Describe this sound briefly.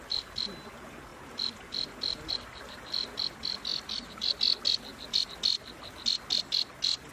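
Insect chirping in short, rapid trains of high-pitched pulses.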